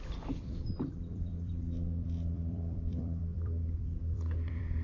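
Bow-mounted electric trolling motor running with a steady low hum, with a few faint clicks over it.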